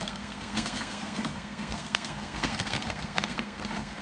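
Loose coconut-fibre substrate being poured and spread in a glass tank: many light, scattered crackles and rustles, over a steady low hum.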